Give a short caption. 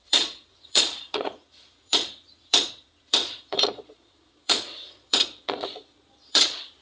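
Hand hammer forging a red-hot steel talibong (Filipino long bolo) blade on a small steel anvil.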